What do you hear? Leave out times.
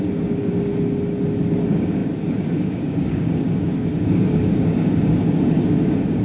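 Airbus A320-232 cabin noise on approach, heard inside the cabin: the steady rush of airflow and hum of its IAE V2500 turbofan engines.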